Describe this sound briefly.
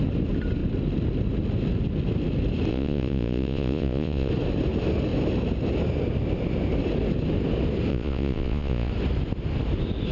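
Wind rushing over the microphone of a camera mounted on a hang glider in fast flight, a steady deep buffeting.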